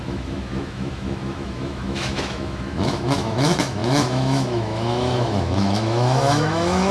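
Rally car engines idling. From about two seconds in, a Subaru Impreza S7 WRC's turbocharged flat-four gives sharp pops and revs rising and falling as it launches, then pulls away with the engine pitch climbing steadily. The sound cuts off suddenly at the end.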